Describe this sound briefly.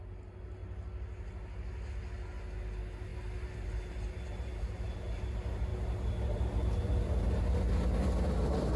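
Freight train led by three EMD diesel locomotives, an SD9043MAC and two SD40-2s, approaching and passing at speed.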